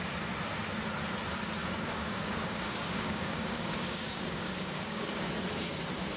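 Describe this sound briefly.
Full-size steam locomotives running past on the main line: a steady low rumble with hiss.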